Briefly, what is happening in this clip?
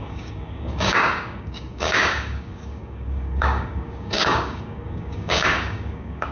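Kitchen knife cutting raw onions on a wooden cutting board.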